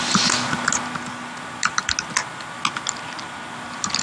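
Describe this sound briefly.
Typing on a computer keyboard.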